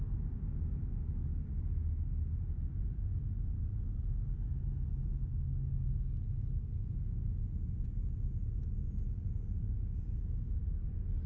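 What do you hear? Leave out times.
Steady low rumble throughout.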